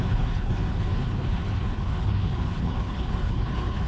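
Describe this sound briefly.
Toyota 86's FA20 flat-four engine and tyre noise heard from inside the cabin, a steady low drone as the car climbs at low speed.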